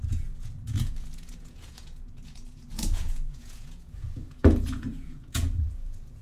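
Clear tape pulled and torn off a desktop tape dispenser and tissue pattern paper crinkling as it is pressed down, in several short separate bursts. The loudest comes about four and a half seconds in, with a dull thump.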